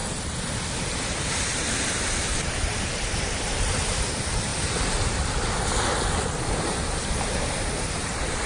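Small surf washing steadily along a sandy shore, with wind on the microphone.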